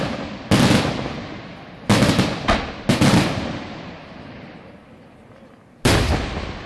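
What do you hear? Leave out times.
Aerial firework shells bursting in a display finale.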